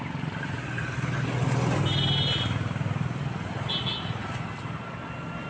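An engine running, swelling to its loudest one and a half to two and a half seconds in and then easing off, with two short high beeps over it.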